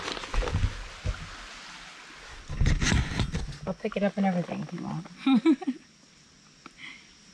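Indistinct voices with a few knocks and a loud short clatter of handling noise close to the microphone, then a sudden drop to near silence at an edit.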